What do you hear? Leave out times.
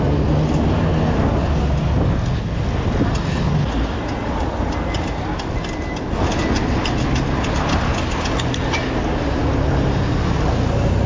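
Road traffic heard from a moving bicycle: a motor vehicle engine running close by over a steady rumble of road and wind noise on the microphone.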